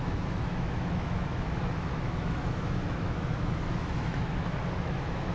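Steady low rumble and hiss of a large store's background noise, with no distinct events.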